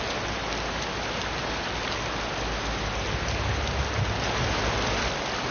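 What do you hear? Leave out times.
Heavy rain falling on wet pavement, a steady hiss.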